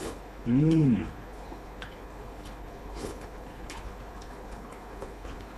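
A person eating soup with a spoon: faint scattered ticks of chewing and the spoon. About half a second in comes a short hummed "mmm" of enjoyment, its pitch rising then falling.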